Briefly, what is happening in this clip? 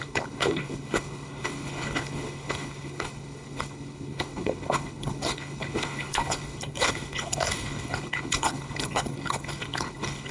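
Close-up chewing of fermented skate (hongeo), with irregular wet crunches and clicks as the cartilaginous flesh is bitten and ground, over a faint steady low hum.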